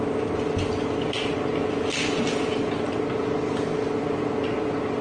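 Plastic water bottles being opened and drunk from: a few small plastic crackles and cap clicks in the first couple of seconds, over a steady faint hum.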